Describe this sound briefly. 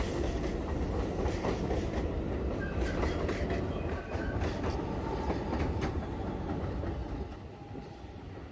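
An R142A subway train pulls away, its propulsion giving a rising, stepped whine that settles into a steady high tone.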